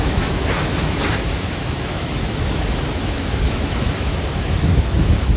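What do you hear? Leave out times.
Cyclone wind rushing steadily.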